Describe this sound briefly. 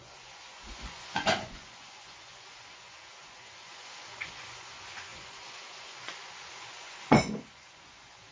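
Diced vegetables frying in oil in a frying pan, sizzling steadily while being stirred with a spoon.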